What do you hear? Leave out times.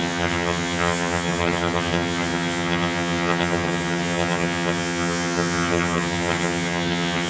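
Car engine running steadily with tyre noise from an unpaved gravel road, heard from inside the cabin: a constant low hum under an even rushing noise.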